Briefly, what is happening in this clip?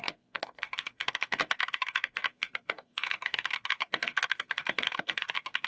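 Fast typing on a mechanical keyboard with Novelkeys x Kailh Cream linear switches, MT3 dye-sub PBT keycaps and an FR4 plate in an aluminium case: a dense clatter of keystrokes with a few brief pauses.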